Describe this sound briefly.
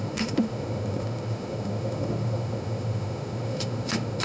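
Light clicks of jewelry tools and wire being handled over a faint steady hum.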